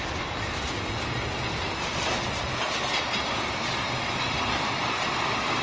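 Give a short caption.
Container freight train of flat wagons loaded with shipping containers rolling past, its wheels clattering on the rails, growing steadily louder.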